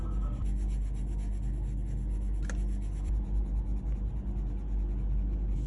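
Coloured pencil shading on journal paper: rapid back-and-forth scratchy strokes of the lead, with one sharp tick a little under two and a half seconds in.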